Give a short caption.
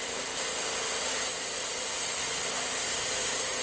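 Cooks SW52 band sawmill cutting through a 36-inch-wide stump: its engine running under load with the band blade in the wood, a steady, even noise throughout.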